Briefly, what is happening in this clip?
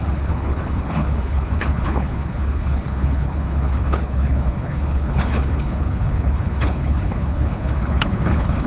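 A steady low rumble, with scattered short clicks and rattles as sand and small stones slide out of the tipped plastic body of a Bruder toy dump truck.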